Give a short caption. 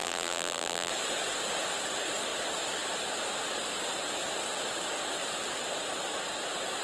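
Steady wind and rippling lake water: an even hiss with a few faint low rumbles of wind.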